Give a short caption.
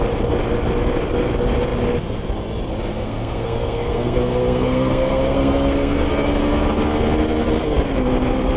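Motorcycle engine under way.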